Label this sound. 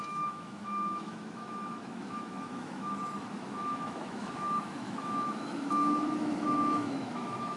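reversing alarm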